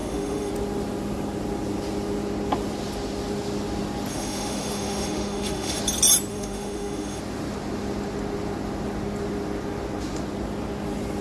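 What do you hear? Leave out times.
Milling machine humming steadily.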